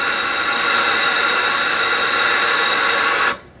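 Compressed air hissing steadily from a leaking Tippmann A5 paintball marker. The leak seems to come down the barrel or from around the valve assembly where the tombstone meets the valve. The hiss cuts off suddenly near the end.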